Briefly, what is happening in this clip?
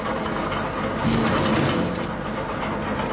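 Wood chipper running under a steady engine drone, chipping willow branches.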